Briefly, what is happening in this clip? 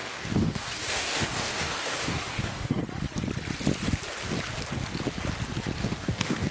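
Wind buffeting the microphone over the sound of the sea lapping around the rocks, in uneven gusts.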